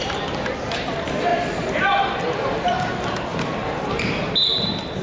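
Live basketball game sound in a gym hall: the ball bouncing on the hardwood, short high sneaker squeaks, and voices of players and spectators echoing, with a brief high squeak about four seconds in.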